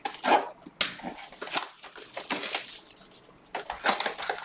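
Panini Prizm basketball retail box and its card packs being torn open and handled: a run of sharp, irregular crackles and tears of cardboard and foil wrapper, busiest in the last second.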